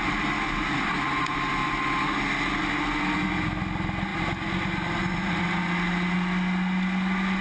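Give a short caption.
Race car running hard on track, heard from under the car by the rear suspension.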